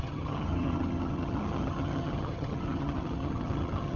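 Moto Guzzi V85TT's 853 cc air-cooled V-twin accelerating hard up to highway speed. Its pitched engine note breaks off briefly about half a second in and again about two and a half seconds in, as it shifts up through the gears.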